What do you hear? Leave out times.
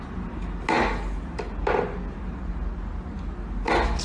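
Wooden knocks and clacks from a wooden whack-a-mole cat toy box as its plunger sticks are pushed to pop the toy up through the holes.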